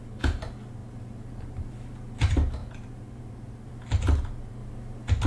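Computer keyboard keystrokes in four short, separate clusters of one or two sharp clicks each, a second or two apart, over a faint low hum.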